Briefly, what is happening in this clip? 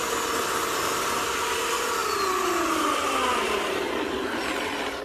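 Electric chainsaw with a dull chain running and cutting into hedge branches.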